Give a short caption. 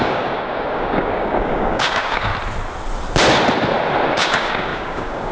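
Firework battery firing its shots in steady succession.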